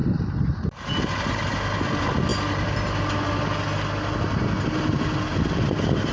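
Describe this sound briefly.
Tractor engine running steadily under load while a tractor-driven Vogel Noot TST 300 mulcher works, mulching regrowth on cleared ground.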